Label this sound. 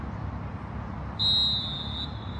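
whistle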